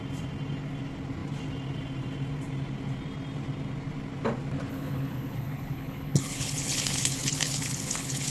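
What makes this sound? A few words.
frying food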